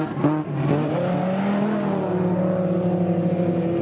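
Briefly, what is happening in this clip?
Off-road race truck engine revving hard, its pitch rising and falling as the truck accelerates and jumps over the dirt track.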